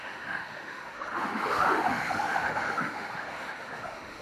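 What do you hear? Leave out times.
Niagara River gorge rapids rushing.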